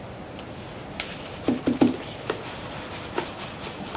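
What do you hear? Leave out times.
Cotton chamois rubbing over the waxed leather toe of a dress shoe in a steady soft hiss, buffing off the clouding of a fresh coat of hard mirror-gloss wax polish.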